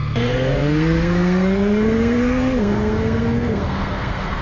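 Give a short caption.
2022 Yamaha XSR900's 890 cc inline-three engine running steadily.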